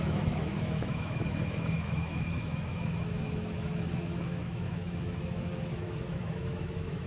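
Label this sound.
traffic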